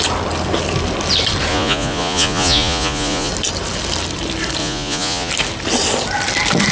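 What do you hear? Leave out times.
A rooster crowing and chickens clucking, over scattered sharp clicks and knocks.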